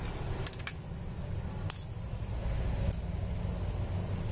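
A few sharp clicks and clinks as the gears and metal parts of a photocopier fixing-unit drive are handled and taken off their shafts. A steady low rumble runs underneath.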